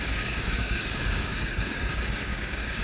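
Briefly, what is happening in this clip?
Helicopter hovering close overhead: steady, loud rotor and engine noise, with the rotor downwash buffeting the microphone.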